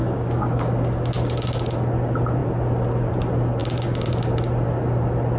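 Small amber glass dropper bottle being opened and its dropper drawn out: the cap turning on the threads and the glass dropper against the bottle make two short runs of quick clicks, about a second in and again about three and a half seconds in, over a faint steady hum.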